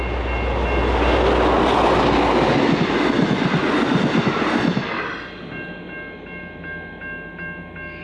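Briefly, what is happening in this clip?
V/Line N-class diesel-electric locomotive N460 hauling a passenger train as it approaches, its engine rumble building.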